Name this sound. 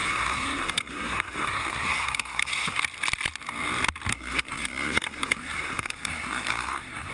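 dirt bike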